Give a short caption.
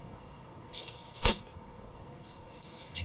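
Small plastic building bricks clicking as they are pressed and snapped together by hand: sharp, irregular clicks, sometimes two or three in quick succession, with short pauses between.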